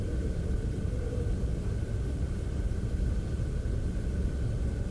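Steady low rumble with a faint, steady high hum above it: background room noise, with no distinct events.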